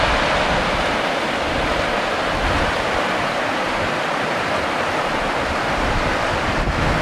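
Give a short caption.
Steady rush of flowing water, with wind buffeting the microphone as an uneven low rumble.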